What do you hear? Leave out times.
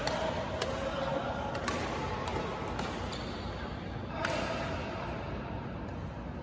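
Badminton rackets hitting a shuttlecock during doubles play.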